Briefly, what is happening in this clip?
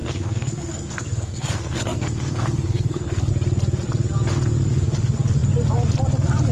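Footsteps crunching and crackling through dry leaf litter, in many short irregular crackles, over a steady low hum.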